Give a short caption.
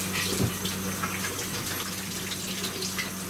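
Small Japanese Chin dog panting.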